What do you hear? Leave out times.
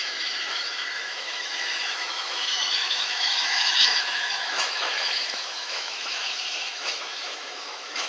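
A steam-hauled train of carriages moving off slowly behind LNER A3 locomotive 60103 Flying Scotsman, heard from an open carriage window: a steady hiss and rolling noise.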